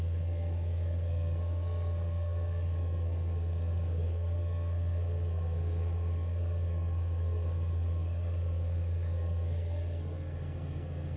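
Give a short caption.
Tractor diesel engine running steadily at a fixed throttle while pulling a subsoiler, a constant low hum.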